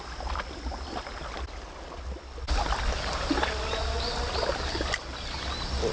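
Sea water lapping against a rocky shore, with wind rumbling on the microphone; it all grows louder about two and a half seconds in.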